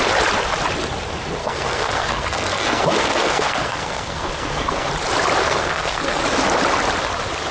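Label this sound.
waves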